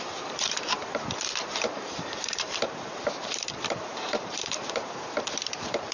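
Ratchet head of a torque wrench clicking as cylinder head cover bolts are run down in short back-and-forth strokes. Six quick runs of clicks, about one a second.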